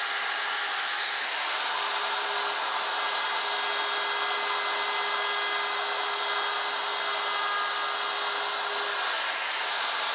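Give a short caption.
DeWalt handheld router with a 90-degree bit running steadily at full speed while it cuts into a wooden sign board. A constant high motor whine mixes with the cutting noise, which shifts a little as the router is pushed along.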